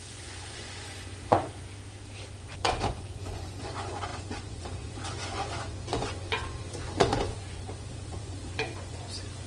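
Wooden spatula stirring and scraping spiced fried onions in a large aluminium pot, knocking against the pot's side several times, while the mixture sizzles lightly after a splash of water.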